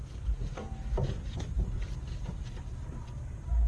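Light clicks and knocks of a new CV axle being worked onto its shaft on a 2005 Honda Odyssey, with a dull thump near the end.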